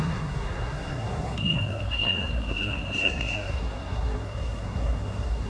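Steady outdoor background noise: a low rumble. About a second in, a thin, high, steady whistle-like tone joins it and lasts about two seconds.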